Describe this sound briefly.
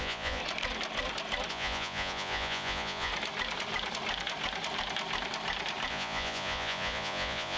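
1918 Lister P type 6 hp stationary engine running steadily with a fast, even beat.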